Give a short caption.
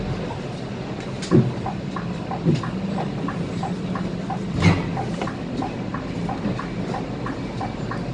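Cab noise of a Scania K320IA articulated bus on the move: steady engine and road noise with rattles and a few sharp knocks.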